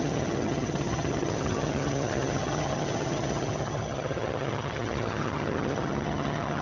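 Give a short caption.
UH-60J Black Hawk helicopter running with its rotors turning: a steady high turbine whine over rotor noise.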